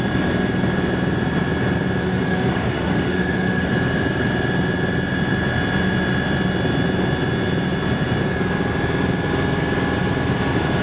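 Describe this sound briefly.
Helicopter cabin noise in flight, heard from inside: a steady, dense engine and rotor noise with a high whine running through it, unchanging throughout.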